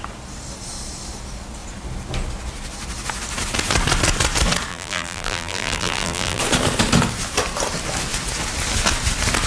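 Rapid, irregular clicking and rustling that builds from about three and a half seconds in: a Parkinson's patient's hand tremor returning once his deep brain stimulator is switched off.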